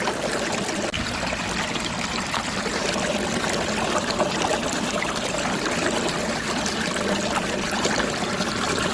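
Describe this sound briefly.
Steady, even sound of running water, without a break.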